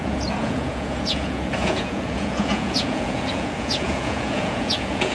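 A steady low mechanical rumble with a hiss over it, and short high falling chirps recurring about once a second.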